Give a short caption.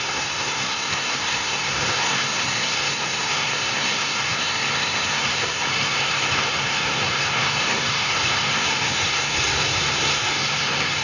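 Black Cat Plasma Gun firework fountain spraying sparks: a steady, loud rushing hiss.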